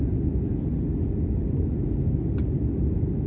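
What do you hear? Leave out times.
Steady low cabin noise of a jet airliner in flight, from its turbofan engines and the airflow, heard from inside the cabin.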